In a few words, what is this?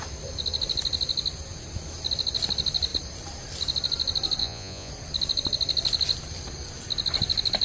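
insect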